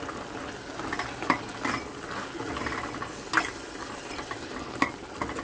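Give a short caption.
Beef and spice masala sizzling in a stainless steel pot while being stirred with a metal ladle.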